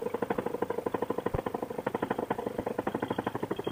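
Fresh Breeze Monster paramotor engine, a single-cylinder two-stroke, running at low throttle on the ground with an even pulse of about a dozen beats a second.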